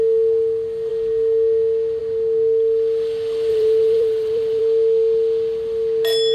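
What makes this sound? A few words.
singing bowl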